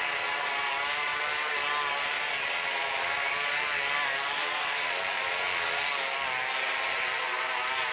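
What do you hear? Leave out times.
Small motorcycle engines running hard and without a break as they circle inside a vertical wooden wall-of-death drum. The engine note wavers slightly up and down.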